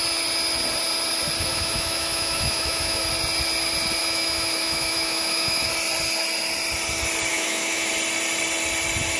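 Cordless drill running steadily at high speed, a cutter bit boring slowly into a black polyethylene irrigation pipe with only light pressure, an even high whine throughout.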